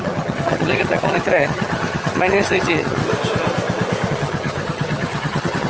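Royal Enfield Classic 350's single-cylinder engine idling with a steady, rapid, even pulse. People's voices can be heard over it.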